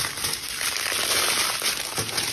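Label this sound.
plastic bag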